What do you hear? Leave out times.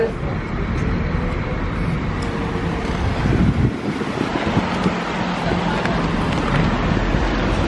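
Street traffic noise with wind rumbling on the microphone.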